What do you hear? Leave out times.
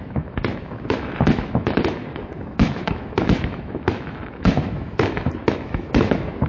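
Fireworks display.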